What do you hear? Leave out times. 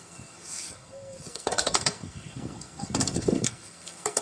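Irregular scraping and sweeping on a dusty concrete floor: a broom brushing, a hoe scraping up dirt, and dirt being scooped up with clattering strokes, loudest a few times in bursts.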